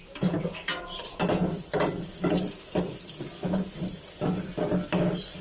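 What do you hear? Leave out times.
Aubergine slices sizzling in oil in a frying pan on a gas stove.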